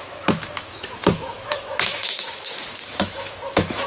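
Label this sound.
chopping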